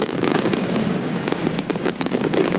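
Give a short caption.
Aerial fireworks exploding in a rapid barrage.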